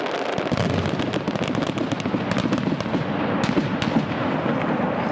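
Closing barrage of a fireworks display: a dense run of crackling and popping with a few louder bangs about three and a half to four seconds in, thinning out near the end.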